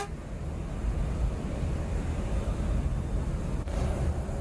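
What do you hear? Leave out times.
Steady low rumble of a Scania coach driving on the highway, with vehicle horn toots.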